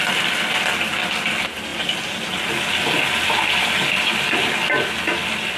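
Freshly added chopped onions sizzling steadily in hot oil in a wok, stirred with a metal spatula that makes a few light scrapes and taps against the pan.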